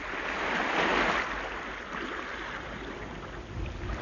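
Sea water rushing and splashing along a moving boat's hull, a steady wash that swells about a second in and then settles.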